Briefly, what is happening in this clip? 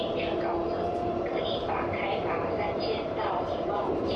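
Light rail tram's traction motors whining.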